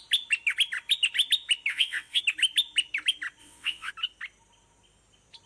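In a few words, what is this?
bulbul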